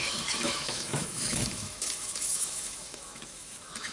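Two screwdrivers scraping and clicking against the housing of a Hilti TE 706 demolition hammer as it is pried apart, with one sharp click about one and a half seconds in.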